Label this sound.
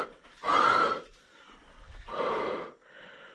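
breathing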